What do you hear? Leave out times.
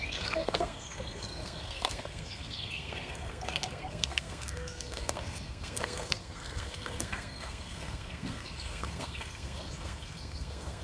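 Chickens clucking softly off and on, with scattered faint clicks and rustles.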